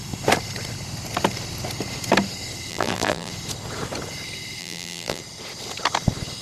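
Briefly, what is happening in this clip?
About six sharp metallic clicks and knocks of hand tools and parts being handled at an open cylinder head's valvetrain.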